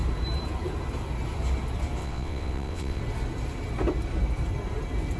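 Hong Kong double-decker tram running along its rails, heard from on board: a steady low rumble of wheels and running gear.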